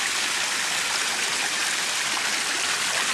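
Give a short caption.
Steady rush and splatter of fountain jets falling into a shallow stone pool, with a dog's paws sloshing through the water.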